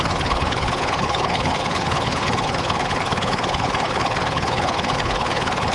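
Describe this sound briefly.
The de Havilland DH51 biplane's 120 hp Airdisco air-cooled V8 engine running steadily on a ground run, propeller turning.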